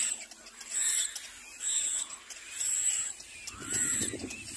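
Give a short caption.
Little black cormorant chicks begging at the nest.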